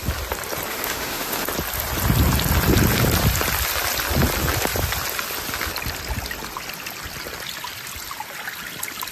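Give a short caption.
Muddy rainwater running along a shallow dug drainage channel, with raindrops pattering.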